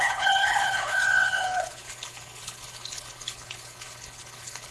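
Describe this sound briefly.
Oil crackling and sizzling around a breaded chicken cutlet deep-frying in a wok.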